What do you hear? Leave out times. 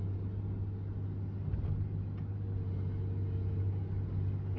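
John Deere 200LC (Hitachi EX200) excavator's diesel engine running steadily as the arm and bucket swing and move, with a few sharp knocks from the bucket and linkage scattered through.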